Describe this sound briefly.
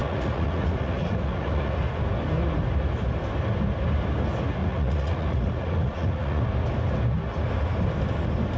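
Renfe Alvia train rumbling as heard from inside a passenger coach, rolling slowly out of a station and picking up speed, with scattered knocks of the wheels over rail joints.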